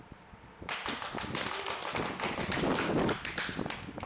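A quick, dense run of irregular taps and clicks that starts about a second in and keeps on.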